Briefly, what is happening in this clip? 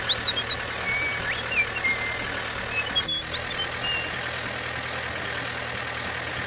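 Dubbed tractor engine running steadily.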